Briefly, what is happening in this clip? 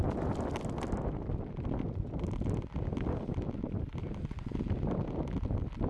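Wind buffeting the microphone while a mountain bike rides over a rough dirt and gravel trail, with a constant noise and frequent short rattles and knocks from the bumpy ground.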